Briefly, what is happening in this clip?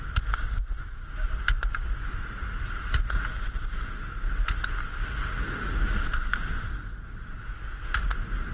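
Skis running down a groomed slope in a slalom run, with heavy wind buffeting the helmet camera's microphone and a steady hiss of the skis on the snow.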